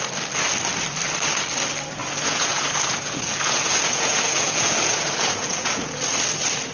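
A plastic courier mailer being slit open with a utility knife and a product in a clear polybag pulled out of it: continuous rustling and crinkling of thin plastic with many small crackles.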